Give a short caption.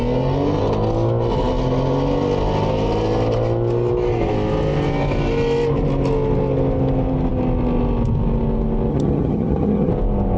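BMW G80 M3's twin-turbo inline-six pulling hard at full throttle, heard inside the cabin.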